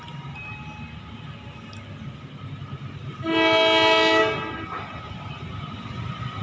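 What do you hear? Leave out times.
Horn of an approaching box-nose diesel locomotive.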